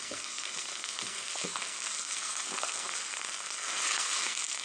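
Ribeye steak sizzling in butter in a hot cast iron skillet: a steady hiss with scattered small pops of spattering butter.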